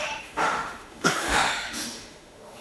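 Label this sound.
grunting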